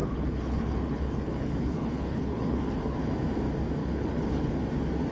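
Cabin noise of a Dash 8 Q400's Pratt & Whitney PW150A turboprops and propellers while the aircraft taxis after landing: a steady, loud low drone with a faint whine that slowly falls in pitch.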